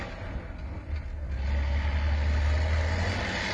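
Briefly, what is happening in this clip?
Heavy engine of a tracked amphibious military transporter running under load as it drives across a sandy field, with a deep steady rumble.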